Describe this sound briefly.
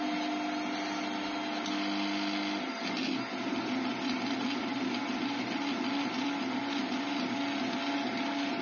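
Home-built CoreXY 3D printer printing its first test layer: the stepper motors sing in short steady tones that jump in pitch as the print head moves.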